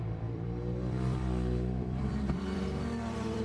Leicester, UK - british superbikes 2002 ... superbikes ...
british superbikes 2002 ... superbikes qualifying ... mallory park ... one point stereo mic to minidisk ... date correct ... no idea if this was am or pm ..?
14 September 2002, 10:00